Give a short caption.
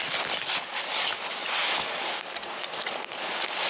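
Shoes scuffing and crunching on sandstone and dry leaf litter close to the microphone: a steady crackly rustle with many small sharp clicks.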